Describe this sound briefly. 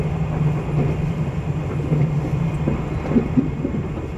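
Running noise inside a sleeper-train passenger coach moving at speed: a steady low rumble from the wheels on the rails, with a few sharp clicks.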